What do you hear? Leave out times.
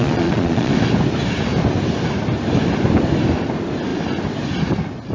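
ÖBB EuroCity passenger train, coaches hauled by an E.190 Taurus electric locomotive, running past: a loud rush of wheel and rail noise with a rapid clatter.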